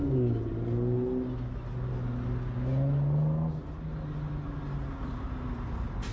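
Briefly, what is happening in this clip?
Street traffic: a motor vehicle's engine accelerating.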